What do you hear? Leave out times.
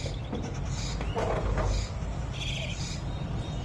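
Caged birds calling.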